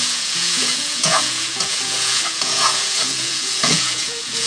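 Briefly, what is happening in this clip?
Shredded dried fish strips sizzling in oil with soy sauce and sugar in a nonstick frying pan, stirred with wooden chopsticks that click against the pan now and then.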